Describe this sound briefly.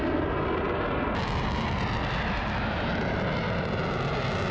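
Loud, steady jet engine noise from fighter jets flying past: first an F/A-18.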